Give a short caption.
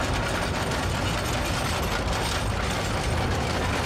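Fordson crawler tractor running close by: a steady, rapid clatter of its engine and steel tracks.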